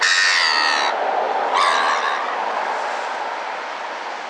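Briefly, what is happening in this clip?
Gulls calling.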